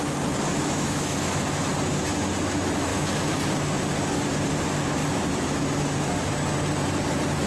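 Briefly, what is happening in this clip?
Poultry processing line machinery running: a steady mechanical hum with a rushing noise.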